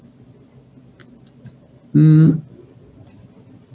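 A few faint, short computer-mouse clicks, and about two seconds in a single held voiced hesitation sound, like an 'ehh', lasting about half a second.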